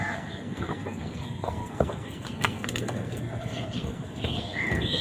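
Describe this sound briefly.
A flock of house crows feeding together, giving short, faint caws now and then, with wing flaps as they hop about.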